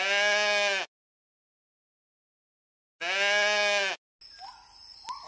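A sheep bleating twice, each bleat about a second long and steady in pitch, with dead silence between them.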